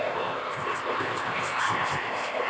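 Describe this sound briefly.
Busy indoor volleyball hall: volleyballs being struck and bouncing on the courts, with a constant hubbub of players' and spectators' voices echoing in the large room. Several short, high referee whistle blasts sound at intervals.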